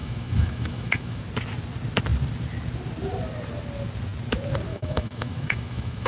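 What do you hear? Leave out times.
A few scattered sharp clicks or taps over quiet room noise.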